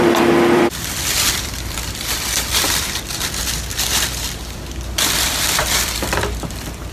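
Thin plastic bag rustling and crinkling as a hand handles it, in irregular bursts. A steady hum at the start cuts off suddenly about half a second in.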